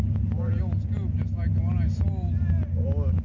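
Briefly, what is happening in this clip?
A 1967 Oldsmobile Cutlass convertible's engine rumbles steadily as the car cruises slowly in traffic, heard from inside the car. Indistinct voices can be heard faintly behind it.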